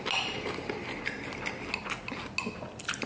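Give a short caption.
Close-miked eating: chewing mouthfuls of rice and braised beef rib, with chopsticks clicking and scraping against a ceramic rice bowl in many short sharp ticks.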